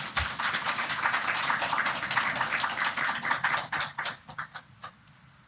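A small audience applauding, with single claps still distinct, dying away about five seconds in.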